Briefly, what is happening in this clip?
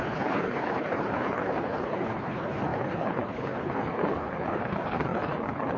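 Belgian Air Force F-16's Pratt & Whitney F100 turbofan in afterburner on the takeoff roll.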